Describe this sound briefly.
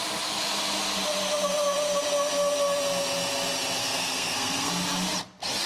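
Power drill driving a hole saw through a shower wall liner panel, cutting the hole for the mixer: a steady motor whine with the rasp of the saw teeth, slowly dropping a little in pitch.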